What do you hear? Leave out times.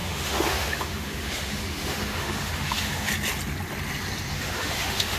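Wind rumbling steadily on the microphone, with small waves lapping at the shore and a few faint clicks.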